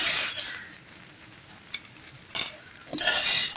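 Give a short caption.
A spoon scraping and stirring in a non-stick pan as masala-coated boiled eggs are scooped out, in two short scraping spells with two sharp clinks against the pan.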